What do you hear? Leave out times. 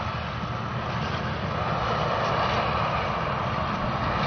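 Claas Lexion combine harvester cutting maize in the distance: a steady engine-and-machinery drone that grows slowly louder as the combine approaches.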